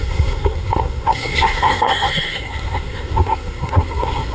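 Wind rumbling on the camera's microphone, with scattered knocks and scrapes, and a short call from a voice about two seconds in.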